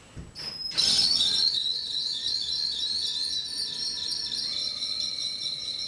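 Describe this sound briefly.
Battery drill driving a 3D-printed planetary-gear winch to hoist a kayak.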